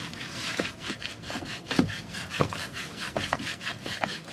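A boiled sea cucumber scrubbed hard back and forth against a rough stone, a rapid, even run of rasping scrapes, several strokes a second. This is the scraping that strips the chalky calcium layer from its skin.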